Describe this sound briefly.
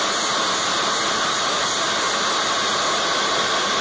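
Intake and turbo noise of a MK3 Ford Focus ST's 2.0-litre turbocharged EcoBoost four-cylinder, heard from inside the air box: a loud rush of air through the filter that surges and falls away as the engine load changes.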